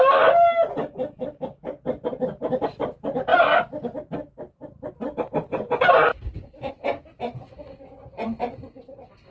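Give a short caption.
Broody mother hen clucking.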